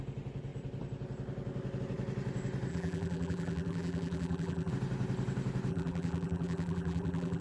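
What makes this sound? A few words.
concrete mixer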